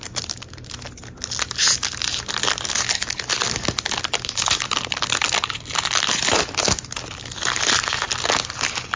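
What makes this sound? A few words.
booster pack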